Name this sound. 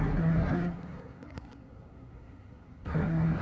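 snoring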